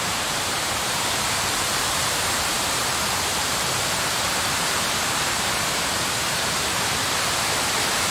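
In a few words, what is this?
wind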